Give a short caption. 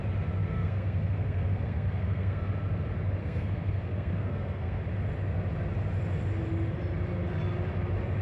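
Grain train's covered hopper cars rolling past across a girder bridge: a steady, loud rumble of steel wheels on rail.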